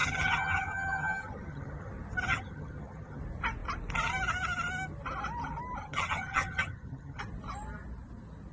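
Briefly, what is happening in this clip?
Domestic cats giving short, high calls in several separate bouts.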